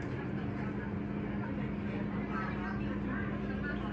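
Steady hum of a standing MTR Disneyland Resort Line train's onboard equipment, with one constant low tone.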